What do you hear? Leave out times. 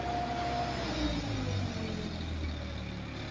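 Diesel engine of an ACE hydra pick-and-carry crane revving up and falling back several times as the crane drives and manoeuvres.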